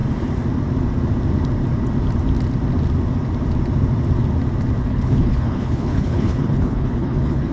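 Steady road and engine noise inside the cabin of a moving car.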